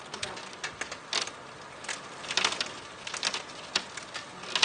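Storm rain beating against a window, a steady hiss with many irregular sharp taps of drops striking the glass and sill, heavier in a few flurries.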